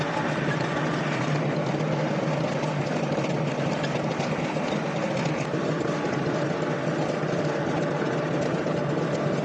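Tractor diesel engine running steadily under way, a constant low hum with no change in speed.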